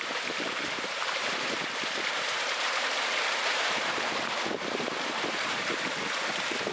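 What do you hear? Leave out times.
Water spilling in a sheet over the rim of a stone fountain basin and splashing into the pool below.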